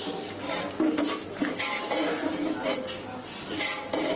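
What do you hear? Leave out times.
A metal ladle stirring and scraping in a large pan of sizzling food, with irregular clanks against the pan.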